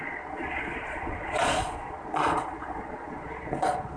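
A plate being handled and set down on a table, giving a few brief knocks and scrapes spread over the few seconds.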